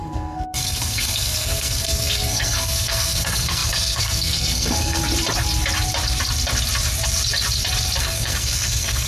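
Garlic frying in hot oil in a pan: a dense, steady sizzle full of small crackles, starting abruptly about a second in. The garlic is being fried golden before fish sauce goes in.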